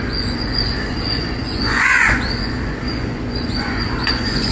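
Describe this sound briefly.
House crows cawing.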